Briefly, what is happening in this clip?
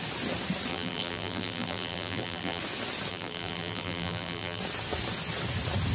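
Rain falling steadily.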